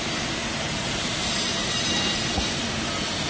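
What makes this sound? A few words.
background noise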